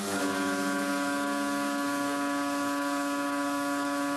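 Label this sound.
spray gun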